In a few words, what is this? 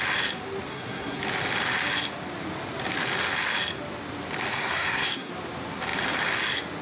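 belt grinder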